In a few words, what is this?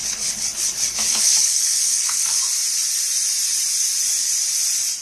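spoon stirring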